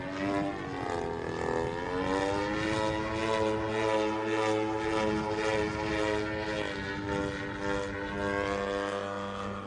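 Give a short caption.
Engine and propeller of a 103-inch Pilot-RC Laser aerobatic model plane, powered by a GP-123 engine, in flight.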